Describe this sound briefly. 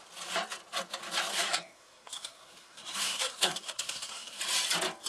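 Firewood being loaded into a small box wood stove.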